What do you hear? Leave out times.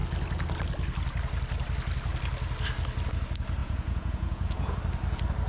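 An ODES 650 ATV engine idling steadily, with a small shallow stream trickling over stones close by.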